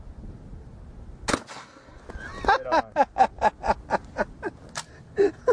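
A single 12-gauge shotgun shot about one and a half seconds in. From under three seconds in comes a rapid run of short, loud bursts, about four a second, louder than the shot, which stops abruptly at the end.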